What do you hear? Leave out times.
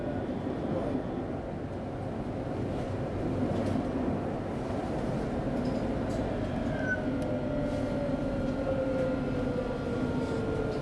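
A tram running on its rails, heard from the driver's cab.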